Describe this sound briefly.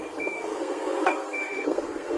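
JCB backhoe loader at work, its rear bucket digging loose earth and dumping it into a tipper truck, with a dense clatter of soil and stones knocking. Short high whistling tones come and go several times over the machine noise.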